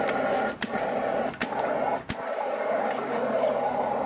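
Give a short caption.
Drain jetter running with its high-pressure hose working in a blocked interceptor drain: a steady low engine hum with watery noise and scattered knocks.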